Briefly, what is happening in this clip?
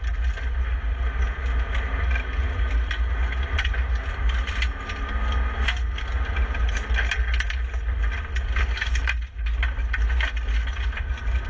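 BMW 318i (E30) rally car's four-cylinder engine running at stage speed on a gravel road, heard from inside the roll-caged cabin over a heavy low rumble. Frequent clicks and rattles from stones and the shell run through it.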